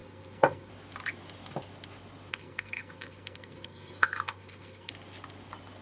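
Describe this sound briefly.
Small plastic clicks, taps and rubbing as a Nendoroid figure's head parts, the hair piece and face plate, are handled and pressed together by hands in nitrile gloves.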